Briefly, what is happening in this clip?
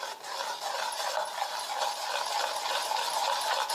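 Steel ladle stirring rice batter and tomato puree in a stainless steel bowl: a steady wet swishing with many small clicks of the ladle against the bowl.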